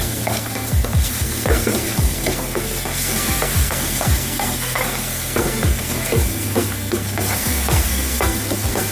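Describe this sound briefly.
Metal ladle stirring and scraping a spiced ketchup-and-hot-sauce mixture in a frying pan over a gas flame. The sauce sizzles steadily, with frequent clicks of the ladle against the pan.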